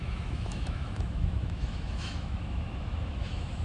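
Wind buffeting the microphone: a steady low rumble that flutters with the gusts.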